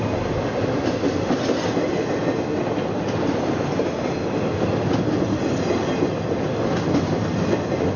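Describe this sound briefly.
Freight cars of an intermodal train rolling past close by, some loaded with truck trailers and some empty: a steady, loud rumble of steel wheels on rail, broken by frequent short clicks and clatter as the wheels pass over the rail joints.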